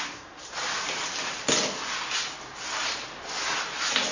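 Broken concrete and tile rubble being scraped and shifted by gloved hands inside a steel frame, in a string of short scrapes and clinks with one sharp knock a little before the middle.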